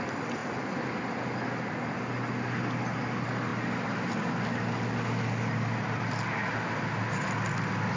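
Steady low mechanical hum over an outdoor background noise bed, growing slightly louder from about one and a half seconds in, with a few short, faint high ticks in the second half.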